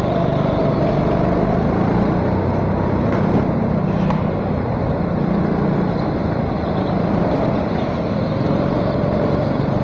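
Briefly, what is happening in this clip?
Go-kart engine heard from on board during a race, its note rising and falling again and again as the kart accelerates out of corners and lifts into them.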